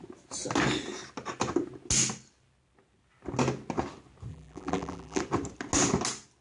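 Toy blaster being freed from its retail box: irregular rustling and scraping of cardboard and plastic, with sharp clicks about one and a half seconds in and a pair of them near the end.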